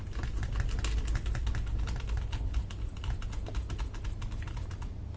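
Small screwdriver and gloved hands working on a laptop battery: a dense run of small clicks and ticks as the replacement battery is pressed into place and its retaining screws are driven back in.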